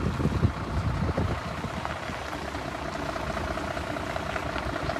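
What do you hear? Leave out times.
Scania P380 truck's diesel engine running at idle, steady throughout.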